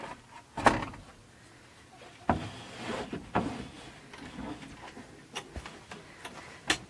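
Wooden knocks and scrapes as a chicken coop's door is opened and a wooden ramp is set in place: one sharp knock about a second in, then a few more thuds and a rustle.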